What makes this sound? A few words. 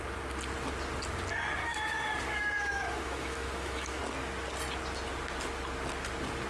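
rooster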